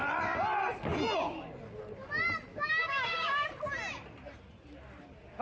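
Children in the crowd yelling and shrieking in high, rising and falling cries in two loud bouts, with a thud about half a second in; near the end they shout "yeah!"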